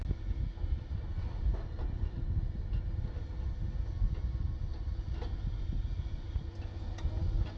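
EMD GT-26 locomotive's two-stroke diesel engine running steadily with a deep, even rumble, with scattered light clicks over it.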